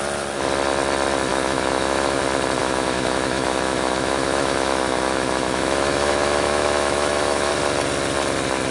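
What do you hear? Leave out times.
McCulloch Mac 3200 two-stroke chainsaw engine running at a fast idle, high enough to keep the chain moving.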